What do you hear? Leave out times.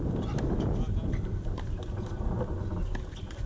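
Steady low rumble of wind on the microphone, with scattered faint clicks.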